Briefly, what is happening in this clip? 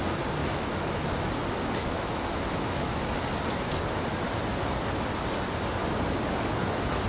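Thunderstorm outflow wind buffeting the microphone.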